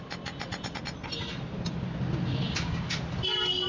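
A blacksmith's hammer striking metal on a small anvil: a quick run of about eight light blows in the first second, then two single strikes. Near the end a vehicle horn sounds one steady note.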